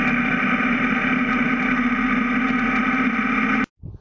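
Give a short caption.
BMW F650 GS motorcycle cruising steadily at highway speed: an even engine drone mixed with wind and road noise, heard from a camera mounted on the bike.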